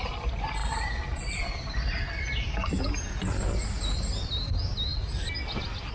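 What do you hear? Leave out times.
Woodland birdsong: several small birds chirping and whistling.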